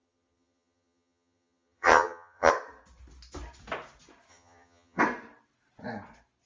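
Great Dane barking, a string of deep play barks aimed at a cat, beginning about one and a half seconds in: a few loud barks and several softer ones.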